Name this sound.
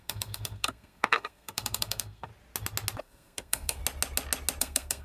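drill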